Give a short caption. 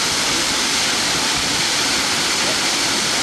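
Minoh Falls pouring down a rock face: a loud, steady rush of falling water that does not change in level.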